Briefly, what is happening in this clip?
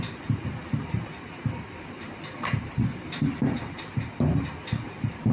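Wooden rolling pin pushed back and forth over a thin sheet of maida dough on a round rolling board.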